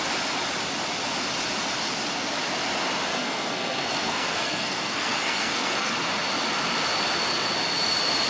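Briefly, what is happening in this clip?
Long freight train of open box wagons hauled by an electric locomotive, running past close by: a loud, steady noise of rolling wheels and rattling wagons.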